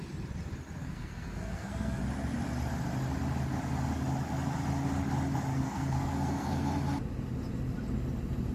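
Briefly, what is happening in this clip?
Heavy diesel engines of earthmoving machinery running steadily with a high whine.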